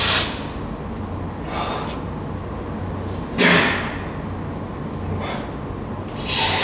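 Short breathy hisses, and one sharp, loud sneeze about halfway through.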